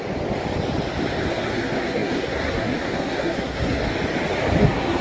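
Black Sea surf breaking on a sandy beach: a steady wash of waves, with a gust of wind rumbling on the microphone near the end.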